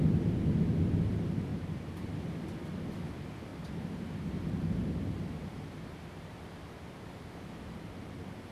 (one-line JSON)
{"title": "Rende 2nd Rd., 桃園市八德區 - Thunderstorm", "date": "2020-08-14 18:38:00", "description": "Thunderstorm, rain, Traffic sound\nZoom H2n MS+XY", "latitude": "24.94", "longitude": "121.29", "altitude": "140", "timezone": "Asia/Taipei"}